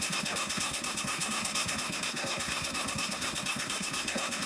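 Small upright steam engine running steadily at a moderate speed on about 25 pounds of steam: a rapid, even beat of exhaust chuffs over the hiss of steam escaping at the cylinder.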